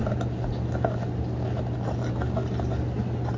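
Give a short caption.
A Pomchi (Pomeranian–Chihuahua mix) gnawing on a red rubber chew toy: scattered soft chewing clicks and rubbing of teeth on rubber, over a steady low hum.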